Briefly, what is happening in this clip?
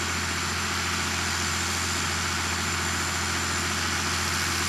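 Farmall 1066 tractor's turbocharged six-cylinder diesel running steadily under load while mowing, with a high whine over the engine sound.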